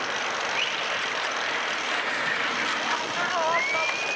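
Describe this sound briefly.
Steady crowd noise from spectators in a velodrome during a track cycling race, with individual voices shouting over the din.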